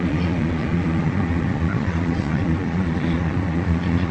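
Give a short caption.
Steady rumble and road noise inside a moving car's cabin, with a double-stack container freight train running alongside.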